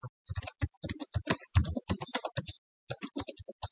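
Computer keyboard being typed on: a quick, irregular run of key clicks, with a short pause a little under three seconds in.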